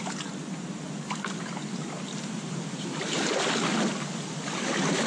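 Kayak paddles splashing in river water as an inflatable kayak pulls away from the bank. There are a few light knocks at first, then two surges of splashing strokes, the loudest about three and a half seconds in.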